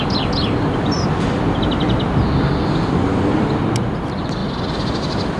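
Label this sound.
bird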